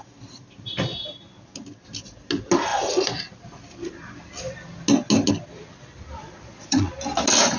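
Steel ladle clinking and scraping against a stainless-steel pot while stirring rice boiling in frothy starch water, in several separate bursts.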